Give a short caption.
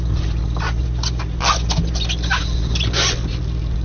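Sportfishing boat's engine running with a steady low hum.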